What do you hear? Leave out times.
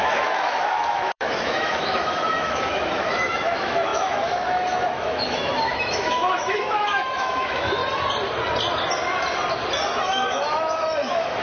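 Live game sound of a college basketball game in a large gym: a basketball bouncing on the hardwood court among a steady wash of crowd voices and short squeaking court noises.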